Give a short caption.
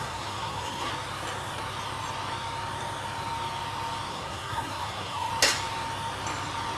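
Steady droning workshop machinery noise, a fan or motor.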